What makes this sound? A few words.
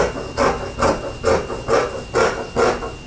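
scissors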